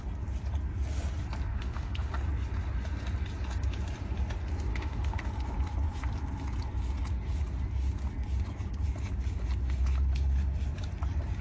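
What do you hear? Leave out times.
A dog licking and chewing at a frozen dog treat, with many small wet clicks, over a steady low rumble.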